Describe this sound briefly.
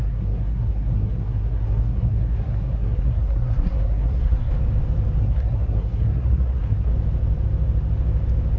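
Volvo FH 460 truck's 13-litre straight-six diesel engine running steadily while driving at road speed, heard from inside the cab as a steady low drone mixed with tyre and road noise.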